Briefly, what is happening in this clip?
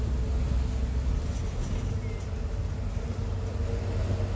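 A moving bus heard from inside the cabin: a steady low engine and road rumble with a faint constant hum.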